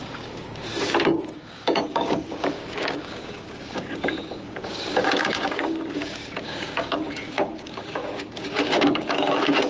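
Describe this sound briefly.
A ratchet chain binder being worked to tighten a tie-down chain, its pawl clicking over and over, with heavy rusty chain links clanking against the trailer.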